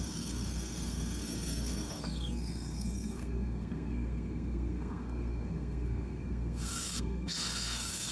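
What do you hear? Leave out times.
High-speed dental handpiece whining steadily with the bur cutting the cavity preparation.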